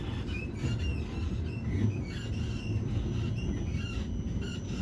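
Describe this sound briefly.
A tram running along, heard from inside the car: a steady low rumble of steel wheels on the rails, with short high wheel squeals here and there.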